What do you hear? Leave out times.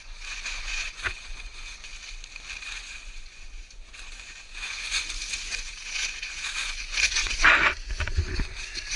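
Skis sliding and scraping over snow, the noise rising and falling with the turns, with wind rumbling on the pole-mounted GoPro's microphone.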